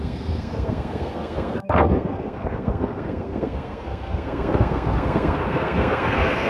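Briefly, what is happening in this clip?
Road traffic: cars passing one after another on a multi-lane road, their tyre and engine noise swelling and fading several times. Wind rumbles on the microphone underneath.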